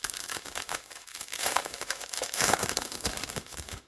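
Clear cellophane wrapper of a trading-card cello pack crinkling and tearing as it is pulled open by hand, a dense crackle that is loudest about two-thirds of the way in.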